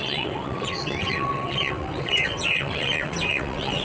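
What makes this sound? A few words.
bird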